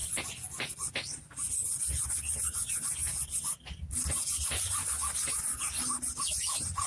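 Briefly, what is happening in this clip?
Hand file rasping against a steel wire in quick back-and-forth strokes, filing the wire for an eel hook.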